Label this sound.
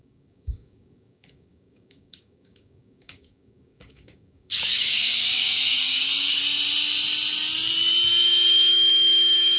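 electric screwdriver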